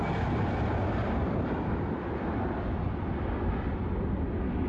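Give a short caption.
Airbus A320's twin jet engines at takeoff power during the takeoff roll: a loud rushing noise with a high fan whine that slowly drops in pitch as the aircraft passes.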